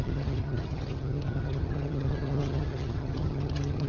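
A car driving along a snow-covered road: a steady low rumble of tyres and engine.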